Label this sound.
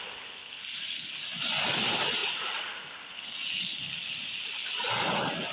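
sea waves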